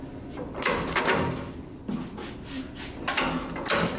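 Metal clunks and knocks from parts being handled on a hand arbor press, as an aluminium tube and sleeve are set on its plate under the ram. The knocks come irregularly, several times over the few seconds.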